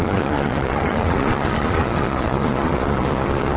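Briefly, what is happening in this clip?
City street traffic: a steady low rumble of passing vehicles.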